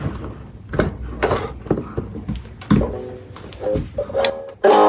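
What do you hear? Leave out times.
A few handling knocks and clicks.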